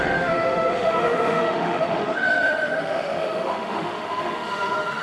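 Subway train running: a steady rush of rail noise with several high, drawn-out tones over it.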